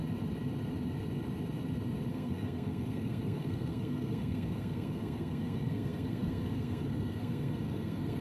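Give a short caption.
Webasto Thermo Top V diesel heater running with its flame lit: a steady combustion-fan and burner noise that holds even throughout.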